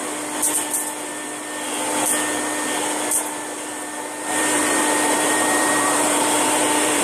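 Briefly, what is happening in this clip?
Kirby G7 Ultimate vacuum cleaner running with its hose and floor tool, a steady motor whine over rushing suction. The level rises and falls in long stretches as the tool is worked across a mat.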